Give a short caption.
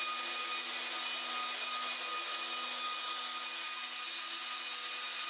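Bitmain S19 ASIC bitcoin miner fitted with an Alpha Miner power supply, running with its cooling fans at speed: a steady, loud rush of air with a high fan whine.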